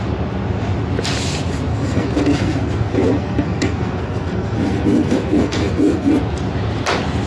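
Drawing strokes on paper: a scratching, rubbing sound in irregular strokes, with a few sharper scrapes and a quick run of about five short strokes a little past the middle.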